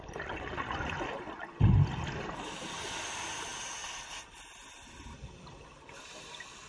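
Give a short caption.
Scuba diver's breathing heard underwater through the regulator.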